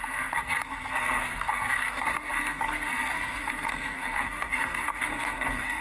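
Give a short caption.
Water rushing and splashing steadily along the hull of a Laser dinghy sailing at speed, heard from a camera mounted on its foredeck.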